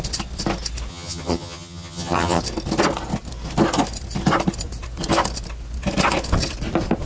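Kitchen knife cutting raw tilapia fillets on a wooden cutting board: irregular taps and clicks of the blade meeting the board, with glass bangles clinking on the cook's wrist, over a low steady hum.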